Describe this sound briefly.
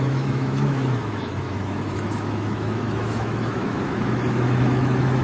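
Car engine and road noise heard from inside the cabin while driving at speed.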